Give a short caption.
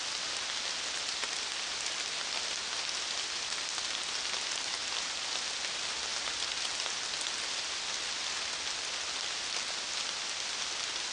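Steady rain falling on forest leaves: a dense, even patter with individual drops ticking through it, holding the same level throughout.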